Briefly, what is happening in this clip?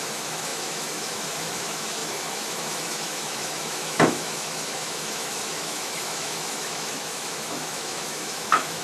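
Shower turned on at a chrome mixer valve, the water spray hissing steadily.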